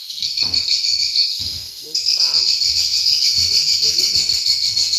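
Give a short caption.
Swiftlet calls: a dense, high, rapidly pulsing chirring that runs on with a few brief dips, with shorter twittering chirps over it.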